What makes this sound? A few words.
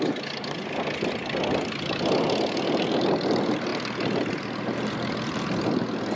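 aircraft engine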